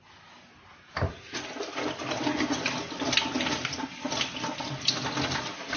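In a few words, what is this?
water tap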